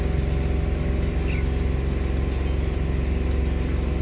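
A motor vehicle's engine running steadily and loud, without changing speed.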